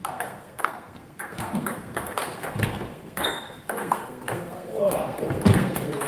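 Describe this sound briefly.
Table tennis balls clicking against bats and tables, many quick irregular ticks from play in the hall, with voices talking.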